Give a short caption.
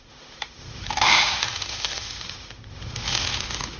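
Dried beans rattling and rustling as hands scoop and stir them in a plastic tub and pour them from a small cup, in uneven bursts with short pauses.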